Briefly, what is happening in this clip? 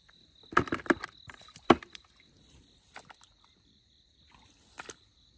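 Dry grass rustling and scattered knocks and scrapes as a metal rod probes a hole in muddy ground.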